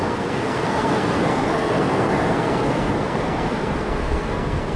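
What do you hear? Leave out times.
Sea waves breaking and washing over a flat rocky shore.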